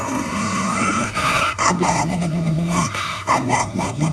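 Small long-haired dog growling in a run of short, low grumbles, on and off.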